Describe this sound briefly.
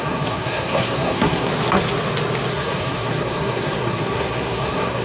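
Minced garlic sizzling in oil in a frying pan, with a few light knocks of the stirring spoon against the pan.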